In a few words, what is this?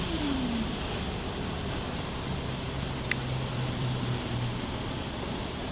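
machine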